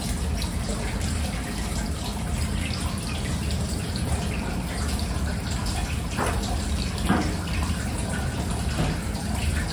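Water running from a stone spout into a stone bathtub: a steady trickle with small splashes and drips.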